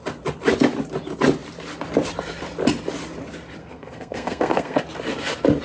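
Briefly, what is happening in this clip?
Scissors snipping and scraping through packing tape on a cardboard shipping box, with irregular crinkling and tearing of the tape and cardboard as the box is worked open.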